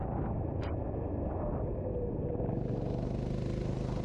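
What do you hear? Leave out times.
Go-kart engine running under the driver, with the kart on a wet track.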